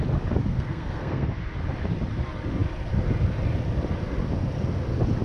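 Wind buffeting the microphone of a cyclist's body-mounted action camera while riding on the road at speed. It is a loud, steady rushing noise with an uneven, gusty rumble underneath.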